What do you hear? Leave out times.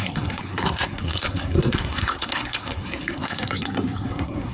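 A Belgian Malinois pup and a German Shepherd pup eating raw food and kibble from stainless steel bowls: wet chewing and crunching with many sharp clicks of kibble and teeth against the metal bowls.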